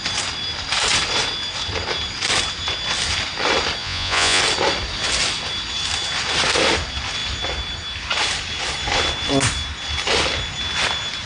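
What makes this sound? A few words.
hoe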